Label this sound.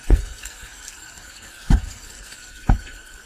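thuds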